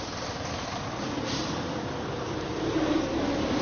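Engine of a heavy road vehicle rumbling steadily, growing a little louder near the end, with a brief hiss about one and a half seconds in.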